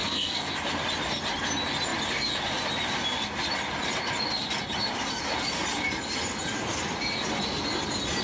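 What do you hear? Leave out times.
Heavy tracked earthmoving machine working, its steel crawler tracks clanking and squealing over a steady diesel engine.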